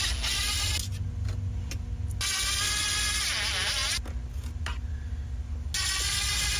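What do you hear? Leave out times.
A cordless drill-driver backs out the 7 mm screws that hold a radio module.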